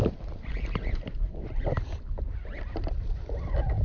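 Hooked bass splashing at the surface beside a fishing kayak, with wind buffeting the microphone and scattered short knocks and clicks throughout.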